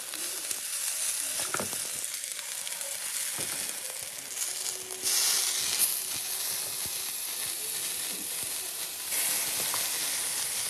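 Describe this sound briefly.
Tortillas topped with cheese and meat frying on a hot flat griddle, a steady sizzle that swells louder several times as green salsa is ladled onto them. A few light clicks of a utensil against the griddle.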